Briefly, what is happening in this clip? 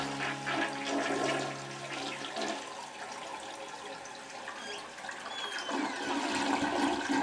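Toilet being flushed.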